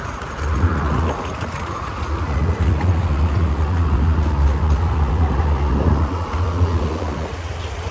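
Outdoor ambience: a steady low rumble with a noisy haze above it, and no single clear event.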